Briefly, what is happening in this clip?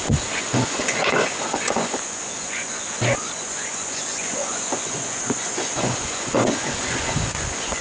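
Half a dozen short, light knocks of pine boards being handled and set down on a wooden workbench during glue-up, over a steady, high insect chirr in the background.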